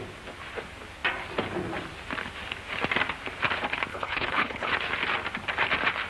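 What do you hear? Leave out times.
Clattering, knocking and rustling as rags and paper are pulled out of a clogged wood-burning range, whose blockage is why it won't draw.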